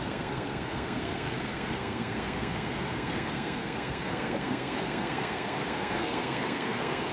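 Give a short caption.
Ocean surf breaking and washing up a sandy beach: a steady rush, with wind buffeting the microphone.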